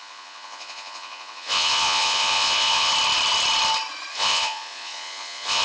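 Impact tool spinning a tractor's 12-volt, 20-amp generator clockwise. It runs steadily at first, then its hammer mechanism engages in two long loud bursts with a short one between: the generator is putting out voltage, and that load is enough to make the impact hammer.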